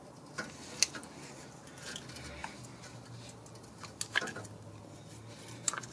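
A few scattered small metallic clicks and taps as a greased brake caliper slide pin in its rubber boot is worked back into the caliper by hand. The sharpest clicks come about half a second in and again past the middle.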